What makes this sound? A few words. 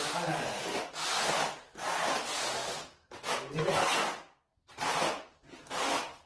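trowel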